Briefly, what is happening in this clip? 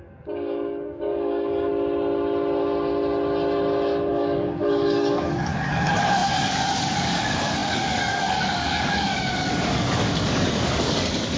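Union Pacific GE diesel locomotive's horn sounding a long blast, a short one and a long one.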